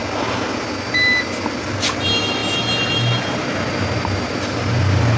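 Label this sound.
ambient noise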